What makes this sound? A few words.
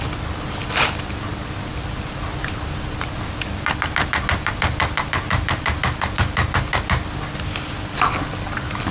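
plastic packaging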